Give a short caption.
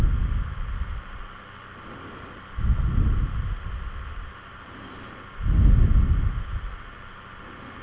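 A person's slow breathing close to the microphone.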